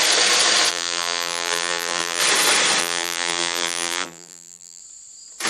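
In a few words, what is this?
cordless drill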